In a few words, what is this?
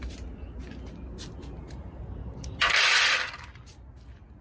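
cat food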